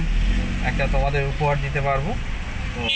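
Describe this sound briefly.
Voice over a low street rumble.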